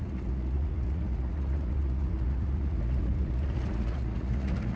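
Motorhome driving, heard from inside the cab: a steady low rumble of engine and road noise, with the engine's hum coming up again near the end.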